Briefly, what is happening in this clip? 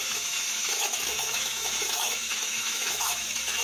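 Bajaj immersion hand blender running in a glass bowl of fresh cream, the motor whining steadily while the cream churns and sloshes.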